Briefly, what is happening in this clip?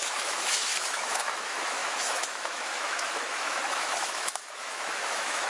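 Small forest creek running over shallows: a steady rush of water.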